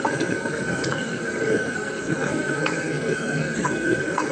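Chicken pieces sizzling in oil in a wok, with a wooden spatula knocking and scraping against the pan several times as they are stirred.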